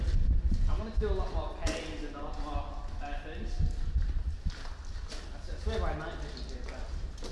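Footsteps crunching on the gravel floor of a brick railway tunnel as people walk through it, with indistinct voices talking.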